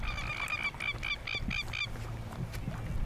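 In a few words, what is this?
bird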